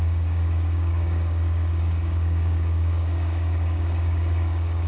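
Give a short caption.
Cessna 172 Skyhawk's piston engine and propeller running steadily in flight, heard loud from inside the cabin as an unbroken drone with a strong low hum.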